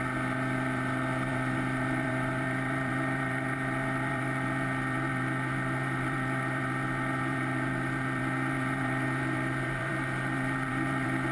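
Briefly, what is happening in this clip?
Electric motor and propeller of a Skywalker FPV plane, heard from the onboard camera, droning at a steady pitch.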